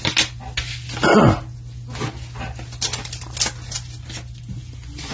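Glossy Panini Mosaic football cards being shuffled from front to back of a small stack, a run of soft clicks and slides, with one short cough about one and a half seconds in.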